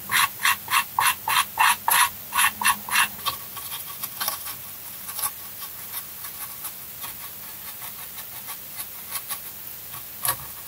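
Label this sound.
cotton bud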